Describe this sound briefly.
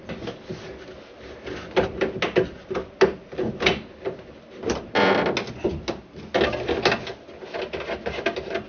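Hands assembling plastic sink drain pipes and fittings under a bathroom vanity: irregular clicks, knocks and rubbing of plastic parts against the cabinet.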